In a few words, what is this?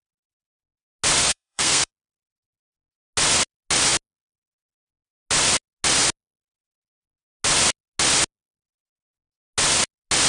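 static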